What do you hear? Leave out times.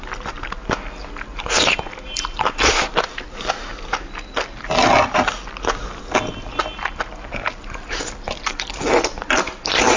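Close-miked eating of enoki mushrooms in chili sauce: wet chewing and smacking clicks throughout, broken by several long slurps as strands are sucked in off a fork.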